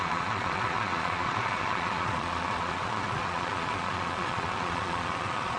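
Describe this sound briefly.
Machinery of a PVC high-speed mixing line running, a steady whirring noise with a few steady high tones.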